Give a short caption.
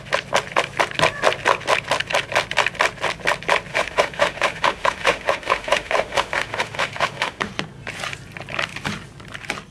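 Bare hands squishing and mixing raw frogs with their seasoning in a bowl: irregular wet slaps and crackles.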